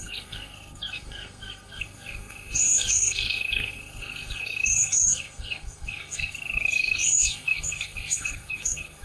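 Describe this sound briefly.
Several wild birds calling together: short high chirps and whistled notes throughout.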